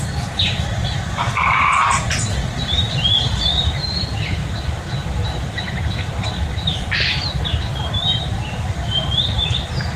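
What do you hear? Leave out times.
Small birds chirping in quick clusters of short, high notes, over a steady low hum.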